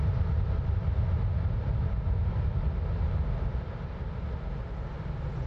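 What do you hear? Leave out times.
Boeing 787-8's Rolls-Royce Trent 1000 engines running loud in reverse thrust on the landing rollout, a deep steady rumble.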